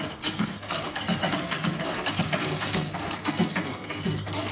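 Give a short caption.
Adler 43-3 arm-upwards boot sewing machine stitching a leather strap. It opens with a low steady hum from its electric motor.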